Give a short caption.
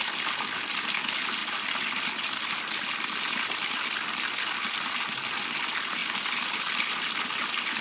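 Water pouring steadily from a pipe into a plastic bucket at an outdoor washing slab, a constant gushing with no change in flow.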